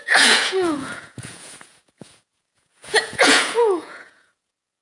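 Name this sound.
sneeze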